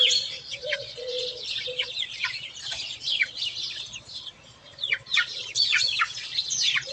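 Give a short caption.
Young hens peeping: many short, high calls that fall in pitch, some in quick runs of five or six, over softer low clucking notes.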